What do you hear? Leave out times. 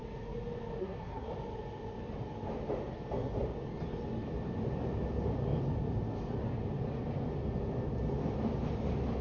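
Siemens C651 metro car in motion, heard from inside: a loud, steady whine from the traction motors over the running rumble of the wheels.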